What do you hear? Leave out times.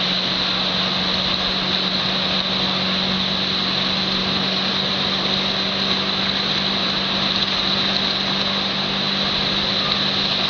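Small ocean waves breaking and washing at the shoreline, a steady unbroken wash, with a faint steady low hum underneath.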